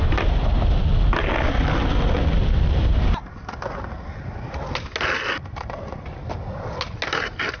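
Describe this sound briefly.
Skateboard wheels rolling loudly over rough asphalt, with sharp clacks from the board's pops and landings.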